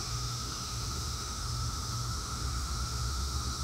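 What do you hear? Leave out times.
Chorus of many cicadas droning steadily, a high continuous hiss with a lower humming tone under it, with no breaks.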